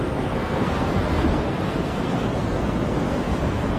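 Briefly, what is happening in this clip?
Whitewater rapids rushing loudly and steadily around a kayak, close to the microphone, with spray and wind buffeting it.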